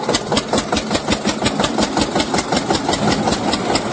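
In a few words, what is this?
tractor engine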